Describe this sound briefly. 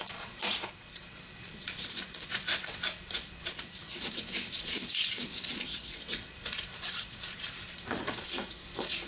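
Irregular clicks, knocks and rustling as gloved hands refit the air intake tube onto the throttle body and seat the intake parts during reassembly.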